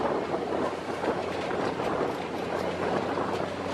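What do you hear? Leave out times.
Open off-road side-by-side's engine running as it drives along a bumpy gravel track, its pitch rising and falling with the throttle over a steady low hum.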